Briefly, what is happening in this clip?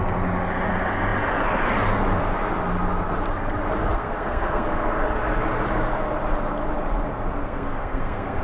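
Riding noise from an e-bike: wind buffeting the microphone and tyres running on concrete, with a steady whine from the bike's hub motor.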